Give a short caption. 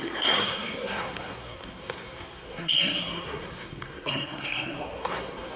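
Badminton doubles play.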